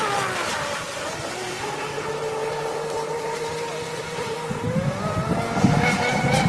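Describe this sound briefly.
Aquacraft Rio 51Z RC boat's Leopard 910kV brushless motor on 10S whining at full throttle as the boat planes, with the hiss of its spray.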